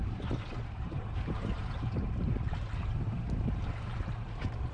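Steady wind and water noise aboard a small fishing boat at sea, a low rumble with wind on the microphone.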